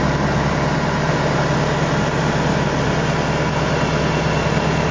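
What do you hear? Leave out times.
Light propeller aircraft's engine running steadily, heard from inside the cabin as a constant drone.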